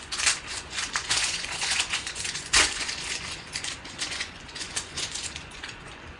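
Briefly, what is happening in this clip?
Foil wrapper of a football trading-card pack crinkling as it is twisted and torn open by hand.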